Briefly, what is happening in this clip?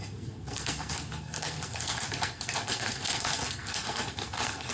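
Pokémon trading cards and a foil booster-pack wrapper being handled.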